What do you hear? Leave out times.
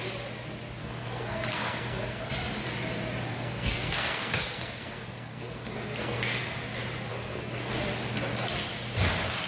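Inline hockey play on a plastic rink floor: sticks knocking the puck and each other in a series of sharp clacks.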